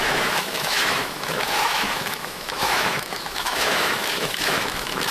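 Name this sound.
stirring feed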